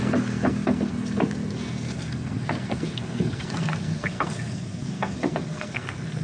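Small boat on the water: a steady low hum that fades slowly, with many sharp knocks and clicks scattered through it.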